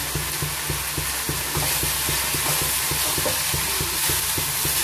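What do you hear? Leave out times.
Carrot, onion and grated coconut mixture frying in a pan with a steady sizzle, stirred and scraped with a wooden spatula. A few light knocks of the spatula on the pan come through.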